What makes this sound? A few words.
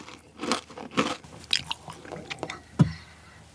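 chewing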